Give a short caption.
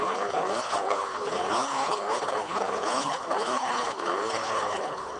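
Dirt bike engine running hard as it is ridden around a motocross track, its revs climbing and dropping again and again with throttle and gear changes, heard up close from a camera mounted on the bike.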